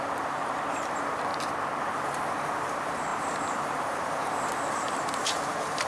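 Steady motor-vehicle noise, an even rumble and hiss with a low hum, with a couple of sharp clicks near the end.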